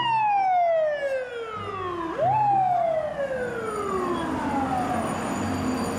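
FDNY ladder truck siren wailing: a slowly falling tone that jumps quickly back up about two seconds in and winds down again.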